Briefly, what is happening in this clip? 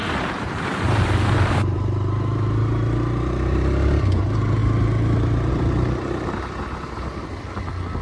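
TVS Raider 125's single-cylinder engine under way on the move.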